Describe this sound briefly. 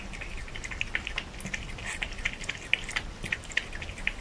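Cat eating fish from a bowl: faint, quick, irregular wet chewing clicks.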